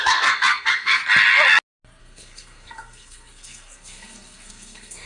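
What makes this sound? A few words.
scream, faucet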